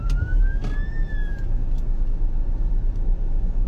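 A car siren gives one long rising wail that peaks about a second in and cuts off soon after, heard from inside a car over the steady low rumble of the cabin.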